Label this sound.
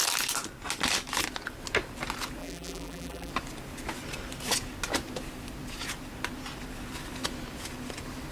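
foil wrapper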